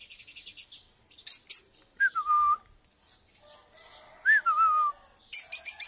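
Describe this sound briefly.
Small parrots chirping and whistling: scattered high chirps, a few falling whistled notes.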